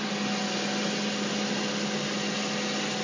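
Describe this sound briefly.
Demolition of a wooden house: a machine engine runs with a steady hum while wood cracks and crunches.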